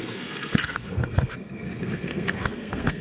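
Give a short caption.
Underwater scuba breathing through a regulator: hissing inhales alternate with gurgling, rumbling bursts of exhaled bubbles.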